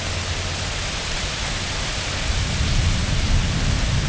Loughborough Junction, London, UK - summer storm london 2.30 AM
lying listening to a summer storm at half past 2 in the morning on World Listening Day 2014
Roland R-09HR, electret stereo omnis out an upstairs window onto back gardens in S London